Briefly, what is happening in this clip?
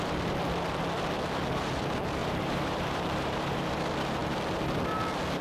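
Small 50cc motorcycle engine running steadily at speed under heavy wind noise on the microphone.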